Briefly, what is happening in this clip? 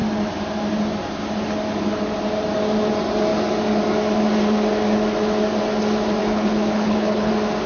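Pomeke pomegranate aril-separating machine running: a steady mechanical hum with a strong low tone and a few higher tones over a hiss.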